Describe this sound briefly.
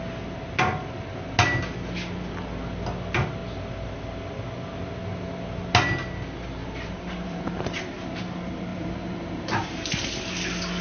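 An M7 commuter train's steady running hum with a few sharp knocks. The restroom sink's faucet runs water.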